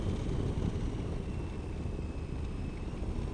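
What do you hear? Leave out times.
Triumph Tiger 800 motorcycle's three-cylinder engine running on a twisty road, its note rising and falling as the rider works the throttle through the bends.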